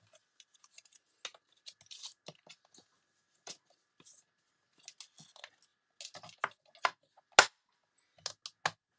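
Hands handling card stock and pieces on a Stamparatus stamp-positioning plate: scattered light taps, clicks and paper rustles, with one sharp click about three-quarters of the way through.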